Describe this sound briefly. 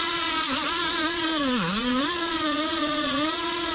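Two-stroke chainsaw running at full throttle while cutting deep into a large tree trunk. Its pitch sags and recovers several times as the chain bites into the wood.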